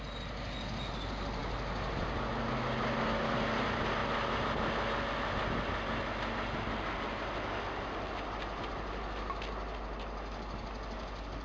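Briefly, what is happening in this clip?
High Speed Train with a Class 43 diesel power car running into the platform.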